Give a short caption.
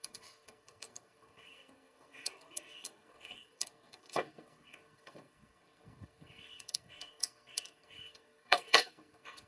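Light, scattered metallic clicks and taps as a bolt is unscrewed by hand from the steel mounting bracket of a washing machine motor.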